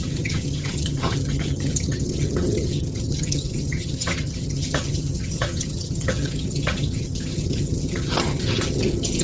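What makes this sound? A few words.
dripping water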